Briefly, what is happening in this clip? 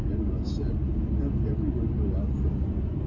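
Steady road and engine rumble inside a car cruising at highway speed, with scattered light ticks.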